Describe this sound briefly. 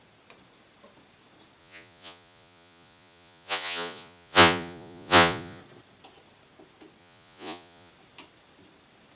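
Irregular clicks and knocks from driveshaft parts and hand tools being handled while the U-joint yoke is taken off the slip yoke.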